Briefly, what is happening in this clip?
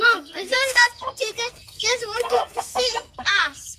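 A hen and her chicks calling: a string of short clucks and peeps with brief pauses between them.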